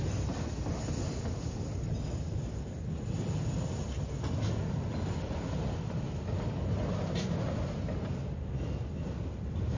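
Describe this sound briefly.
Freight cars of a long train rolling past close by: a steady loud rumble of steel wheels on rail with scattered clicks and knocks.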